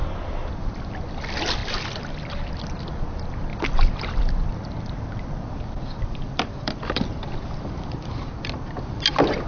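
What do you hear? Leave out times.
Plastic fishing kayak being launched and boarded.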